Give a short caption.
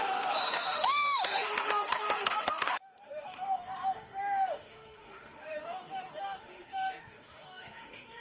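Sideline crowd of spectators and players talking and shouting over one another.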